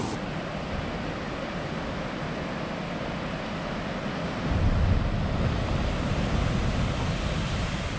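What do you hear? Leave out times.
Ocean surf breaking and washing onto the shore, a steady rushing noise, with wind blowing across the microphone.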